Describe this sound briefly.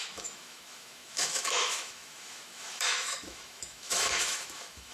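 Kitchen knife cutting a peeled onion into wedges on a chopping board: a series of separate, unhurried cuts, each ending in a sharp knock of the blade on the board, some of them in quick pairs.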